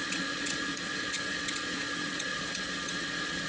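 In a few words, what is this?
electrical hum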